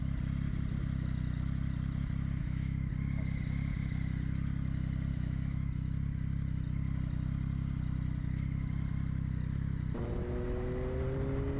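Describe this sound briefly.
Yamaha XSR900's three-cylinder engine running while riding, under heavy wind rush.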